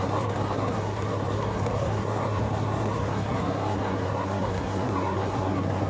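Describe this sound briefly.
Single-engine light aircraft's piston engine and propeller running steadily at low power, heard from inside the cabin as a constant, even drone.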